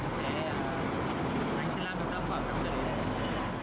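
Voices talking over street traffic noise with a low rumble. Everything fades out sharply just before the end.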